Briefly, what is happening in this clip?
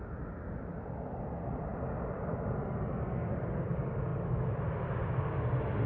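Twin-engine jet airliner on landing approach passing low overhead.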